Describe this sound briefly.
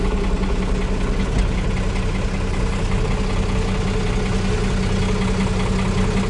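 Iveco 137.17 truck's diesel engine idling steadily. It is first heard muffled inside the cab. Past the three-quarter mark it turns louder and brighter, heard from outside beside the chassis and exhaust pipe.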